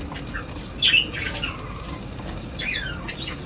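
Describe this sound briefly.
Bird chirping.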